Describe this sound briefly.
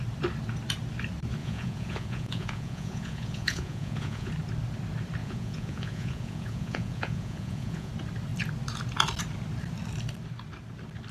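Jollibee Chickenjoy crispy fried chicken being pulled apart by hand and chewed: scattered small crunches and clicks.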